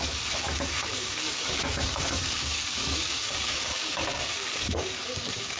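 Sliced hot dogs, bologna and egg sizzling in a skillet while a wooden spoon stirs and scrapes through them, knocking against the pan several times. The stirring stops about five seconds in, leaving the steady sizzle.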